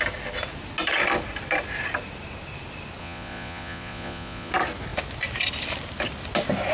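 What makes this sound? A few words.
wooden planks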